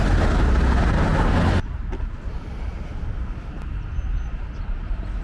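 Busy city street traffic, cars driving past with a low rumble, which cuts off abruptly about one and a half seconds in to a much quieter, steady outdoor background.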